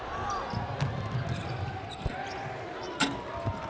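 Live college basketball in a gym: the ball bouncing on the hardwood floor, sneaker squeaks and crowd noise, with one sharp bang a little after three seconds in.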